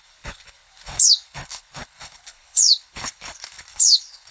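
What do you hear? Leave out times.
Female white-eye (pleci) calling.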